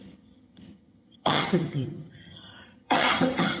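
A man coughs twice, about one and a half seconds in and again near the end, each a sharp burst that dies away quickly.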